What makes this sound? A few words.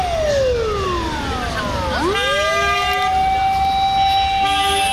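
siren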